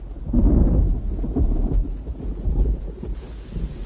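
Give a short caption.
Steady rain with rolling thunder.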